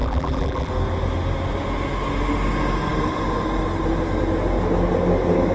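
SNCF Z 6400 electric multiple unit pulling away from the station. Its traction motors whine in several tones that slowly rise in pitch as it gathers speed, over a steady low rumble of the wheels on the rails.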